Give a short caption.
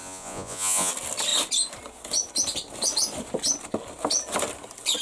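Cardboard toy box and its packaging being handled and pulled open: irregular scraping, rustling and crackling, with scattered sharp knocks of cardboard.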